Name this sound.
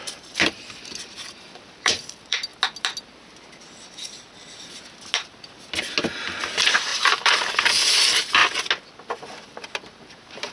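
brush and paper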